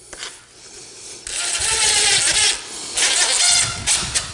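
Cordless drill/driver driving screws through a plastic flooring-transition track into plastic anchors in concrete, its motor whining in short bursts with the pitch shifting as the screw tightens, after about a second and a half of near quiet.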